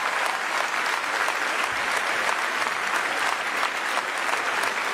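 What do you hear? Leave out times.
Large audience applauding steadily.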